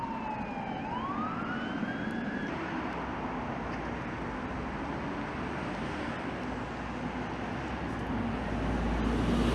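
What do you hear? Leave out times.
Street traffic and tram noise.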